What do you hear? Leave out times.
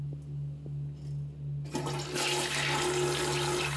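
Toilet flushing.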